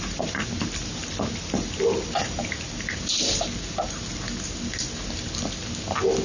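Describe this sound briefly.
Chihuahua eating wet dog food from a stainless steel bowl: faint, scattered wet chewing, licking and smacking sounds with small clicks.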